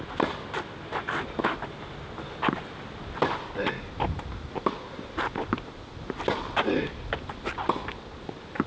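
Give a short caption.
Tennis ball being struck with a racket in a rally.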